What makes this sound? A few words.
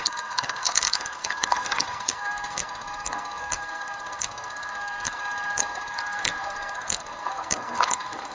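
paintbrush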